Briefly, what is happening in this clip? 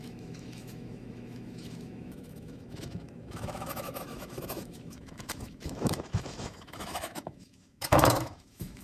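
A kitchen knife sawing through a soft bread sandwich on a wooden cutting board.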